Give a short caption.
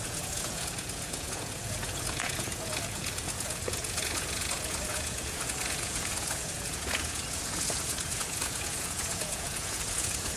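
Outdoor village ambience after rain: a steady hiss with a few sharp clicks.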